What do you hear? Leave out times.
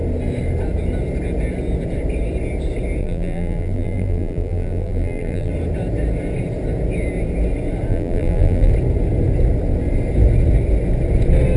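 A car driving on a paved road, heard from inside its cabin: a steady low rumble of road and engine noise with small swells in level.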